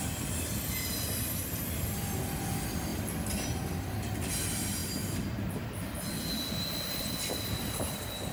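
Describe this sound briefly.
Double-stack intermodal well cars rolling past on a curve over a steady rumble of wheels on rail.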